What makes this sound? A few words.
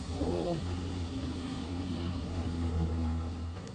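excavator engine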